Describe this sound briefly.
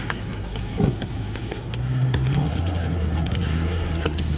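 BMW M3's V8 engine running at idle, heard inside the cabin.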